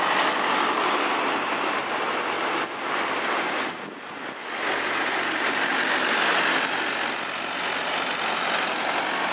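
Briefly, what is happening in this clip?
Diesel farm tractors driving past one after another, engines running steadily.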